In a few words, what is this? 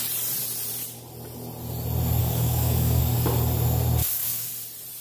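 spray gun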